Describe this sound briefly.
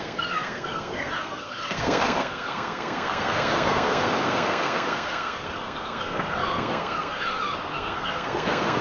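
Ocean surf: a steady wash of waves.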